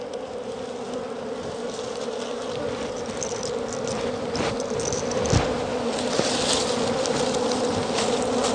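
A swarm of small wild ground-nesting bees (ong ruồi đất) buzzing in a steady hum that grows gradually louder as smoke from a straw fire is fanned into their nest entrance. Scattered light clicks and rustles of dry straw being handled run beneath it.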